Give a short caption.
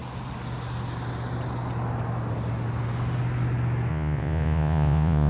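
Road traffic going by.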